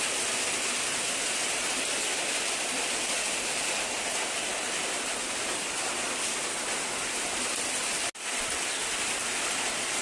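Steady rain falling: a dense, even hiss that starts abruptly and is broken for an instant about eight and a half seconds in.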